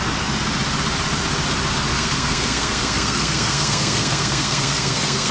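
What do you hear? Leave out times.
An engine running steadily with a broad rushing noise from grain-handling machinery as beans are moved into a bin, growing slightly louder.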